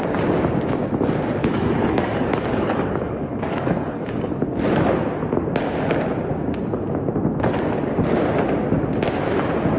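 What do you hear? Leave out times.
Fireworks and firecrackers going off all across a city at once: a dense, unbroken rumble and crackle of distant bursts.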